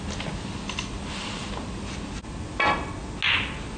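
Snooker balls clicking during a shot: two sharp clicks about half a second apart, the cue striking the cue ball and then the cue ball striking a red, over quiet arena room tone.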